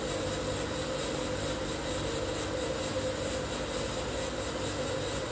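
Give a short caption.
Probat Probatone P12 Series 2 12 kg drum coffee roaster running steadily mid-roast: a constant machine hum from the turning drum, fan and burner, with a faint regular pulsing low down.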